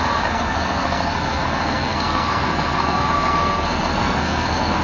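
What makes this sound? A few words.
garbage truck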